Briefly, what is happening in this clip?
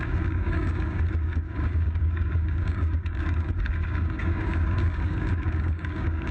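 Steady, loud low rumble of wind buffeting and road vibration on a seat-post-mounted GoPro Hero 2 as the road bike rides along, with no distinct events.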